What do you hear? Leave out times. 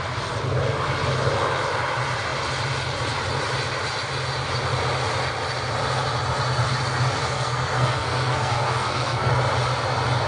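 ATR twin-turboprop airliner taxiing close by: steady drone of its turboprop engines and six-bladed propellers.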